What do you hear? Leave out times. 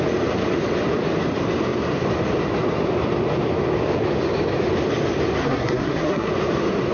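Covered hopper grain cars rolling steadily across a steel truss railroad bridge: a constant, even rumble of wheels and cars on the span.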